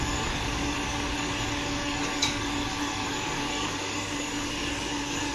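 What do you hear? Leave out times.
Electric juice blender running steadily while blending fruit into juice.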